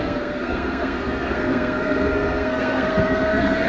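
Ninja air fryer's fan and the Anker SOLIX C1000 power station's cooling fans running hard under a load of about 1600 watts: a steady rushing whoosh, "like a jet's taking off", with whining tones that creep up in pitch as it slowly gets louder.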